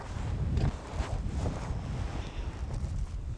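Wind noise on the microphone: a low, uneven rumble that rises and falls, with a few faint ticks.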